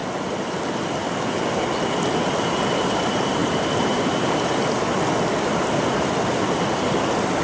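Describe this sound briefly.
Shallow river rushing over rocks in small rapids: a steady, dense rush of water.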